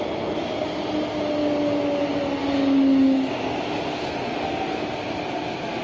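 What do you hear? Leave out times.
Singapore MRT train running through an underground tunnel, heard from inside the carriage: a steady rumble of wheels and rushing air, with whining tones that slowly fall in pitch.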